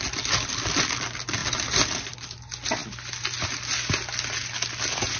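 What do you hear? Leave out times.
Plastic packaging crinkling and rustling as strips of small sealed bags of diamond-painting drills are pulled out and handled.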